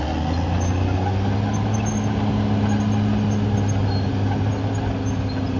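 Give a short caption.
Caterpillar D6R crawler bulldozer's diesel engine working hard as it pushes earth, its note swelling and easing in long surges with the load.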